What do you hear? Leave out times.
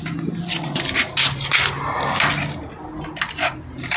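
A portable work light on a tubular metal stand being picked up and handled.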